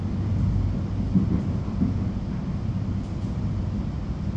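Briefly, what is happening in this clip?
Steady running noise heard from inside a moving suburban train, with a constant low hum under it.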